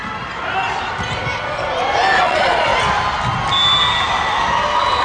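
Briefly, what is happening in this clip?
Volleyball gym crowd noise: scattered voices of players and spectators calling and chattering, with a ball bouncing on the hardwood court.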